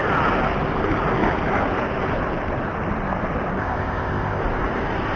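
Steady wind noise buffeting the microphone, mixed with small waves washing onto the beach.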